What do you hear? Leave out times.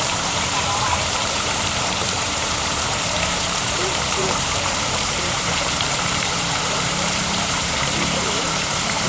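Fountain water jets spraying and splashing into a stone basin, a steady even rush.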